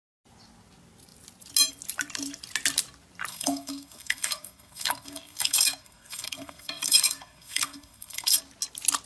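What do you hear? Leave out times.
Hands squeezing and kneading thick slime, with a dense run of small crackling clicks and pops.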